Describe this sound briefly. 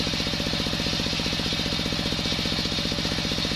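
Engine-driven table circular saw ripping a coconut-wood beam.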